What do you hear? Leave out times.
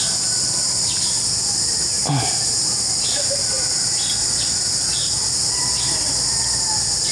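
Steady high-pitched insect chorus, with a few faint clicks.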